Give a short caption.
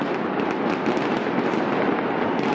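Aerial fireworks display going off in a dense, unbroken barrage of bangs and crackle, many shells bursting over one another.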